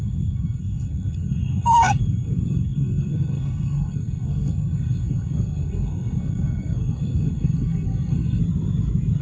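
A single short, sharp monkey call about one and a half seconds in, falling slightly in pitch, over a steady low rumble of wind on the microphone.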